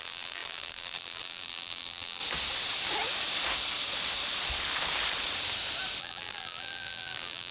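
A rooster crows once, faintly, about six seconds in, over a steady high-pitched hiss and a few light clicks.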